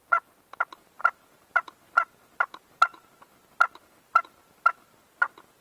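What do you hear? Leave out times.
Wild turkey clucks.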